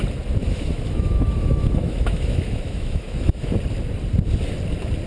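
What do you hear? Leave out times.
Wind buffeting the microphone aboard a sailboat under way: a steady, loud low rumble, with a few short knocks.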